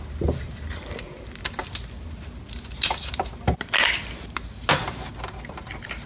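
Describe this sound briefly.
Clear jelly putty squeezed and pressed between fingers, making scattered sticky clicks and small pops.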